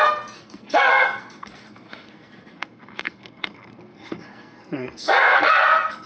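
A pet dog barking in short bursts: once right at the start, again about a second in, and again near the end. A few sharp clicks fall in the quieter stretch between.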